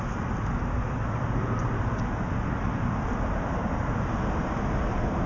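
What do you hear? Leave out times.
Steady hum of road traffic, with a few faint ticks up high.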